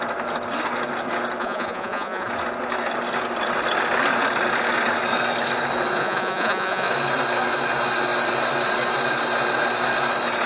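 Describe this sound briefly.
Benchtop drill press running, its bit cutting a hole through a metal plate under steady hand feed.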